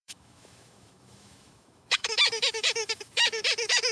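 Squeaker in a plush snake dog toy squeaking in a quick run of short, high squeaks as a golden retriever puppy bites and tugs at it. The squeaks start about halfway through and pause briefly once.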